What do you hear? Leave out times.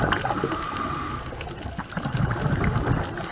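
Scuba diver breathing through a regulator underwater: a hiss on each inhale.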